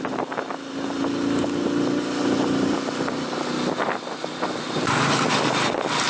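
A vehicle engine running at a steady note, with wind buffeting the microphone, strongest in a gust about five seconds in.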